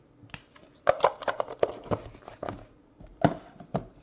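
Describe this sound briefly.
Hands handling a small cardboard card box and a stack of trading cards.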